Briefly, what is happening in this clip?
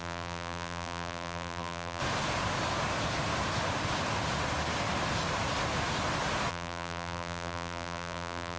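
Floodwater pouring over a dam in a swollen river: a loud, steady rush of falling water with no let-up.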